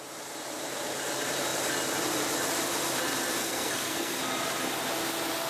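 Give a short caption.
Freight train's diesel locomotives and cars passing close at speed.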